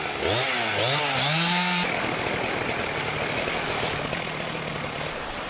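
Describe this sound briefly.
Petrol chainsaw cutting bay laurel branches, its engine pitch sagging and rising again as the chain bites into the wood.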